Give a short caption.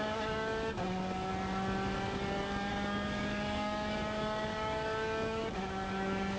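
Spec Racer Ford Gen3's four-cylinder engine at full throttle, heard from the cockpit, pulling hard with its pitch climbing in each gear.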